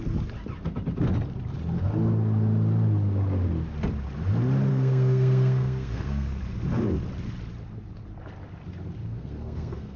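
Personal watercraft engine running as the jet ski is throttled up to move slowly across the water, the engine note rising about two seconds in, dropping briefly near four seconds, coming back steady and then easing off to a lower idle, over water and wind noise.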